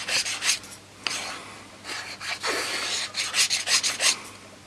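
Small hand balsa plane shaving a block of balsa wood in a run of short rasping strokes, quicker about three seconds in, with a sharp click near the end.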